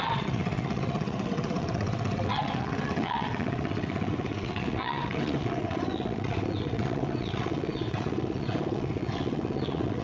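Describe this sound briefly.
A small motor running steadily with a fast, even pulse.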